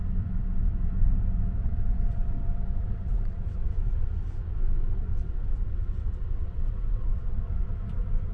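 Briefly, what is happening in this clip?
Steady low rumble of the Sunrise Express sleeper train running, heard inside a compartment.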